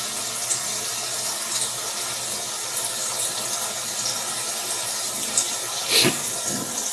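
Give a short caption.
Food frying in a pan on a gas stove, a steady sizzling hiss with small crackles and pops throughout.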